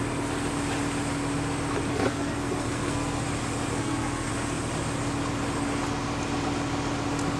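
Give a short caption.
A motor humming steadily at an even pitch, with a couple of faint knocks.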